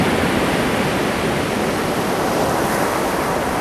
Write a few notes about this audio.
At the beach, Sound of the waves, birds sound, Zoom H2n MS+XY